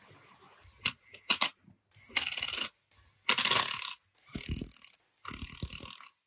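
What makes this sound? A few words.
impact driver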